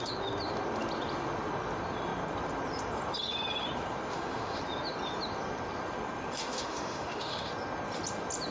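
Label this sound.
songbird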